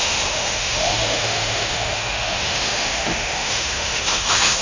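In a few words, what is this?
water spray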